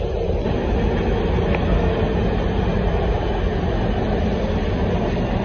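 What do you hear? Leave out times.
Inside an LA Metro Red Line subway car in motion through the tunnel: a steady, unbroken rumble of wheels on rail and the car's running gear, heaviest in the low range.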